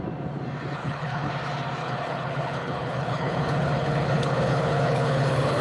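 Metra EMD F40PH-2 diesel locomotive with its 16-cylinder 645 engine running as it approaches and passes with a bilevel commuter train, growing louder. Sharp wheel clicks over the rails come in the second half as it goes by.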